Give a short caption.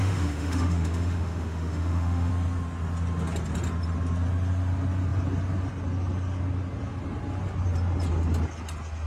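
Off-road utility vehicle's engine running steadily as it drives along a bumpy dirt track, with occasional knocks and rattles.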